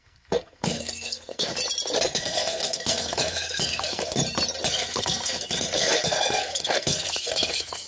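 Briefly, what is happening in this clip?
A car tyre rolling over brittle white disposable plates, which crack and shatter into shards with a long run of sharp crackling and snapping. A few shorter bursts of cracking follow later.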